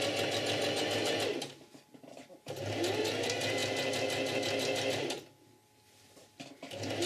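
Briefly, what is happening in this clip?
Electric sewing machine stitching in four short runs with brief pauses between them.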